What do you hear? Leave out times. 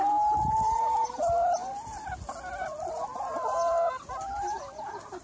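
Chickens clucking continuously, with a rooster crowing among them.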